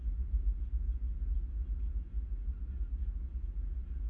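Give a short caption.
Steady low rumble of a car driving at highway speed, heard from inside the cabin: tyre, engine and road noise.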